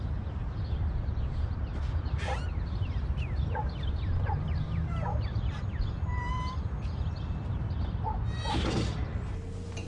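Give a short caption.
Small birds chirping in quick rising and falling calls over a low steady outdoor rumble.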